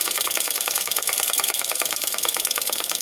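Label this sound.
air pump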